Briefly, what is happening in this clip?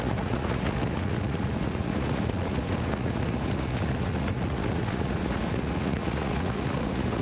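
Steady, unbroken hum of a multirotor camera drone's propellers, with wind buffeting the microphone.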